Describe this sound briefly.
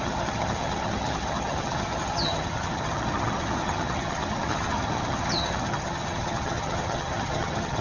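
Boom truck's diesel engine running steadily, driving the hydraulic crane as its telescopic boom is retracted.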